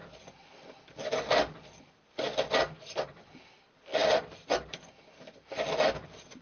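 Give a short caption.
A Chris Reeve Sebenza 21 knife with an S35VN blade and factory 40° V-edge slicing through a 20 mm rope, one cut after another.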